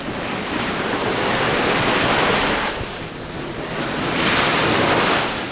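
Small sea waves breaking and washing up on a sandy shore, surging twice, the second surge louder about four to five seconds in.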